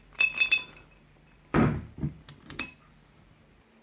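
Frozen bullaces dropping into a glass bottle and clinking against the glass: a quick run of ringing clinks about half a second in, one louder knock just before the middle, then a couple of lighter ones.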